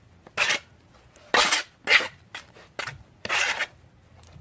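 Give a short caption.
Spoon stirring and scraping sticky glue slime in a bowl, in short irregular strokes, as saline solution is mixed in to activate it.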